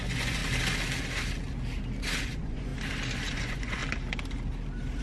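Paper food wrapper rustling and crinkling as a taco is wrapped and handled, in a long stretch and then two shorter bursts, with a few small clicks near the end.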